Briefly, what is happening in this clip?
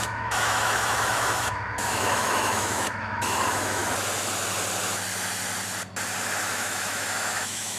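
Airbrush spraying paint in a steady hiss.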